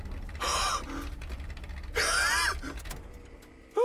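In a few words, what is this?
race car, gasping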